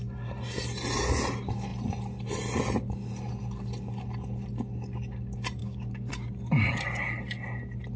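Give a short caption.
A man slurping and chewing instant cup ramen noodles, in short irregular bursts, over a steady low hum.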